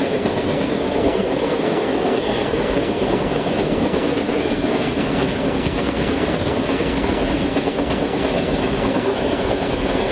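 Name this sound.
freight train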